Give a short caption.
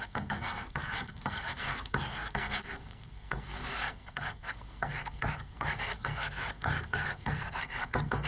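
Chalk writing on a chalkboard: quick taps and scratches as letters are formed.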